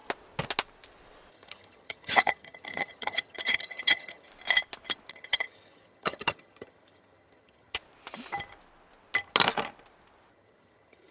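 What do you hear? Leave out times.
A knife tapping and chopping against a wooden cutting board in irregular strikes as garlic cloves are sliced.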